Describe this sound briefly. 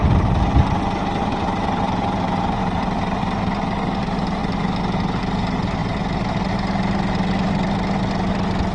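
Scania R 450 tractor unit's diesel engine idling steadily.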